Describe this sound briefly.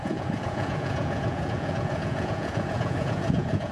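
Diesel locomotive running, a steady engine sound with a constant high whine held above it.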